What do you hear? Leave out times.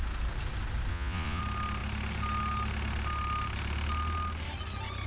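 A rail-converted truck's engine runs steadily.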